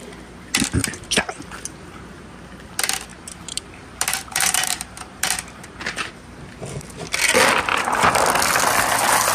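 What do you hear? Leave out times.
Glass marbles clicking one at a time as they are dropped into a bamboo tube.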